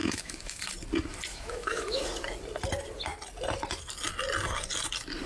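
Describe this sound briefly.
Crunching and chewing of frosty ice close to the microphone: a rapid run of crisp crackles and crunches as pieces are bitten off a block frozen in a plastic bottle and chewed.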